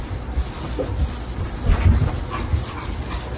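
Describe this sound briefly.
A dog barking.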